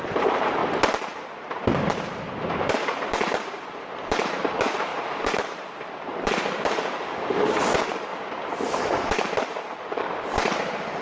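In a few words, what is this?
firework cake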